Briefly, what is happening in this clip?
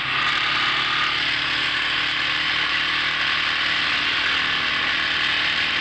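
Off-road vehicle engine running.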